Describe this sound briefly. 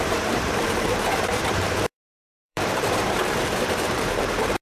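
Coloured pencil scribbling fast on a wooden panel.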